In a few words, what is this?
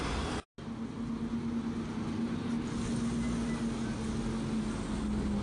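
bus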